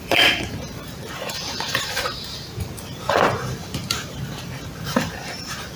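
Handling noise from small hard repair parts: a sharp click about half a second in, a softer knock a little past the middle, with faint rustling and light ticks in between.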